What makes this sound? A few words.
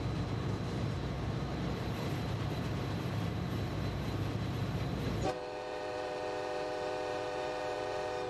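locomotive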